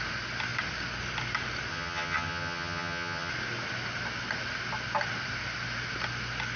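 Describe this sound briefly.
Opened failing hard drive running, with a steady whine from the spinning platters. Irregular sharp clicks come from the read/write head arm as a finger pushes it across the scratched platter. This is the clicking of a drive with a head crash.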